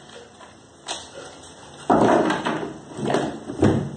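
A deck of tarot cards handled and laid out on a wooden tabletop: a tap about a second in, a longer papery rustle around the middle, and a couple of sharper taps near the end.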